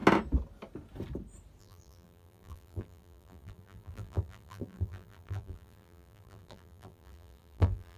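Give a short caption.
Scattered clicks, taps and knocks of hand tools and the plastic and metal parts of a Makita top-handle chainsaw being handled as it is dismantled to remove the handle mount. The knocks come irregularly, a few sharper ones standing out.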